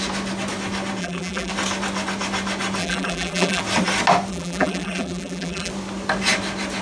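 Flat metal file rasping back and forth over hardened wood-putty fill on the edge of a wooden chair seat, smoothing the patch to the seat's curve. A single sharp tap about four seconds in, over a steady low hum.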